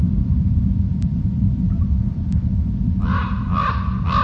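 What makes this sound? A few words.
bird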